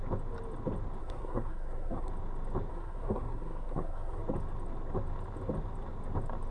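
Heavy rain on a car, with a steady low rumble and short knocks about two to three times a second as drops and drips hit the body.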